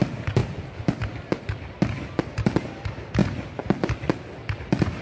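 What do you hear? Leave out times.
Aerial fireworks display.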